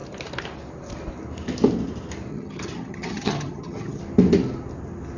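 Hands handling paper and cardboard pieces on a table: soft rustles and light knocks, two of them louder, about two seconds in and again past the middle, over a steady faint hum.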